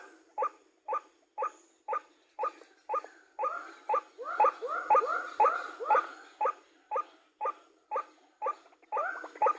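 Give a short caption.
White-breasted waterhen calling.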